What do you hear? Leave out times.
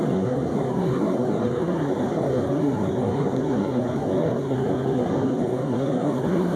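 Steady road and wind noise of a car driving along a highway, picked up inside the vehicle.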